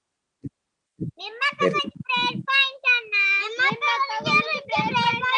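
A child singing in a high voice, starting about one and a half seconds in after a near-silent pause, with some notes held steady.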